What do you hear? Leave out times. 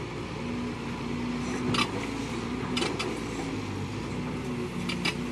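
Caterpillar 320C hydraulic excavators at work: diesel engines running steadily, their pitch stepping up and down as the hydraulics take load. Now and then there is a short sharp knock, about six in all.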